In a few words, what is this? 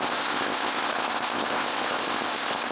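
rain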